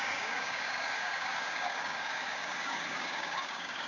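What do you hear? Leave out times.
Paramotor engine droning steadily in flight, heard from the ground as a distant buzzing hum whose pitch wavers slightly.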